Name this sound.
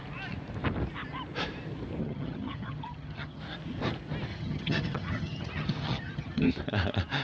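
voices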